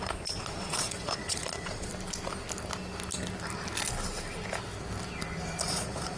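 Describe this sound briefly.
A person chewing and biting food close to the microphone, with many short sharp clicks and taps scattered throughout.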